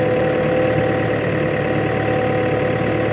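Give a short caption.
Tractor engine running steadily, heard from inside the cab while pulling a lawn roller.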